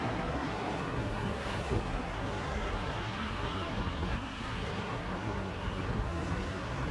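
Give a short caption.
Ocean surf breaking and washing over jetty rocks in a steady, loud rush, with wind buffeting the microphone.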